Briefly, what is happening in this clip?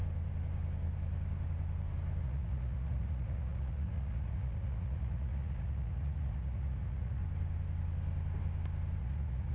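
1966 Lincoln Continental's 462 V8 idling steadily with an even low rumble.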